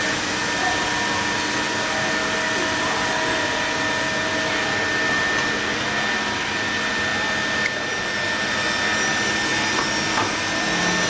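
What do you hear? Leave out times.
Six-spindle CNC router running, a loud, steady mechanical noise with several held whine tones from its spindle motors.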